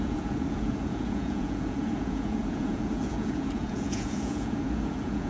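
Steady low background hum, with brief soft rustles a little after three seconds and again just after four seconds in, as yarn is drawn through a crocheted piece with a yarn needle.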